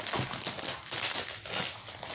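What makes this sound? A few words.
packaging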